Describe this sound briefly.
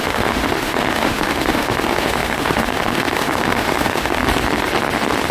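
Steady rain, a dense hiss of falling water with many separate drop hits.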